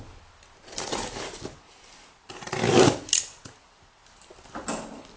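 A taped cardboard box being cut open and handled: a blade slitting the packing tape and cardboard rubbing and scraping, in a few noisy strokes, the loudest about two and a half seconds in.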